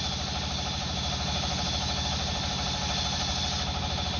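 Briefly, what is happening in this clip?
Large vertical band saw running steadily as a red mahogany plank is fed through its blade.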